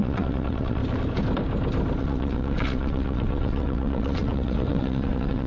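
Sailboat's auxiliary engine running steadily as the boat motors out of its slip, with a few faint knocks and clicks scattered through.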